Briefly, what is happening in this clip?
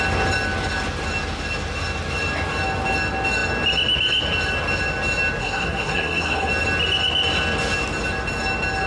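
Diesel-electric locomotive rumbling as it rolls slowly up to the crossing. Over it a level-crossing warning sounds steadily throughout.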